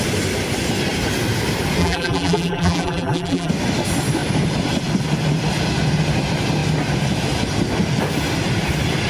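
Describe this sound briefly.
Freight train of open wagons and loaded flatcars rolling past close by, its wheels clattering steadily over the rails.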